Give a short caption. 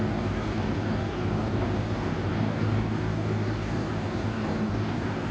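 Box fan running steadily on an old full-size McMillan shaded-pole motor: a constant low electrical hum under the rush of air off the spinning blades.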